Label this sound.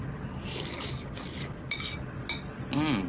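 cutlery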